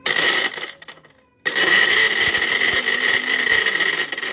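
Cosmos CB-282P electric blender motor running with its small spice-grinding cup fitted and empty: a short burst of about half a second, then a second run lasting nearly three seconds with a steady high whine. Very loud.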